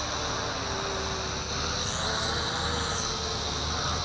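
Huanqi HQ H899 quadcopter's motors and propellers buzzing steadily as it flies high and far off, with a slight swell in pitch about two seconds in.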